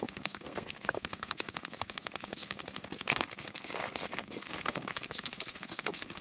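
Footsteps crunching on a stony, gravelly path, sped up by the timelapse into a rapid, irregular stream of clicks.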